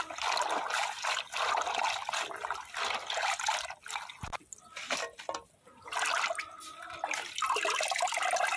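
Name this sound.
water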